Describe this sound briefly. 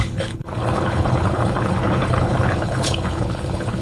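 A pot of bean soup on the stove.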